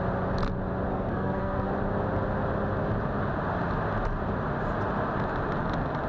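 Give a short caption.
Car engine heard from inside the cabin at circuit speed over a steady rush of tyre and wind noise.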